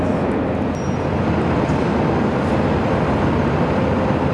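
Steady low rumble of city traffic, an even noise without distinct events.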